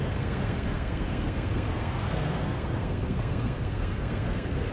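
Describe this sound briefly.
Yamaha MT-10's crossplane inline-four engine on stock exhaust, ridden at speed.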